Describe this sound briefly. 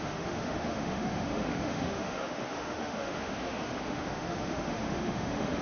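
Railway locomotives running as they move slowly along a station platform: a steady mechanical rumble and hum.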